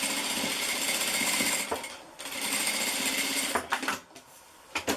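Electric sewing machine stitching a seam through cotton fabric, running in two stretches with a short pause about two seconds in, then stopping with a few short clicks near the end.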